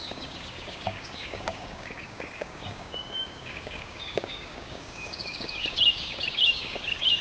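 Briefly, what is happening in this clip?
Several birds singing in woodland, a steady mix of short chirps and trills.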